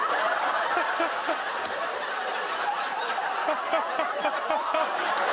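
Studio audience laughing steadily, many voices at once.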